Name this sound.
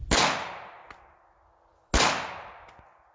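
pistol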